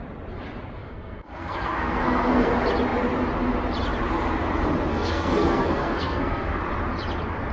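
Outdoor street ambience: a steady wash of traffic and wind noise that changes abruptly about one and a half seconds in to a louder wash, with a faint low hum and short high chirps, likely small birds.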